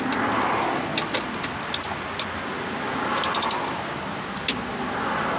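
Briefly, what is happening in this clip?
Ratchet wrench on a socket extension tightening a car's oil drain plug.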